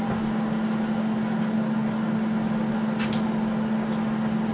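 A steady machine hum, like a fan, fills the workshop, with one short hiss of an aerosol spray-paint can about three seconds in.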